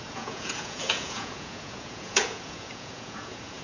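Small metal clicks and rattles from an old folding bellows camera being worked by hand, its front bed and struts clicking into place: a couple of soft clicks in the first second and one sharp click about two and a half seconds in.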